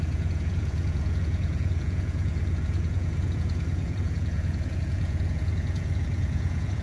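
An engine idling steadily, a deep, even drone with no change in speed.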